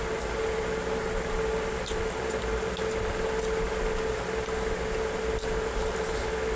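Close-up eating sounds: scattered small wet clicks and smacks of chewing chicken wings and rice eaten by hand, over a steady hum.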